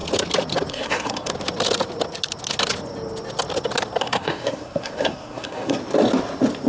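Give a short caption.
Irregular small clicks, taps and rustles of wires and metal parts being handled while ground wires are connected in an electrical panel, with a faint steady high whine underneath.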